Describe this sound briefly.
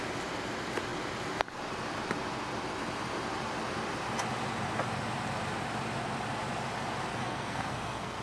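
A vehicle engine running steadily under a constant rushing noise, with a few faint clicks.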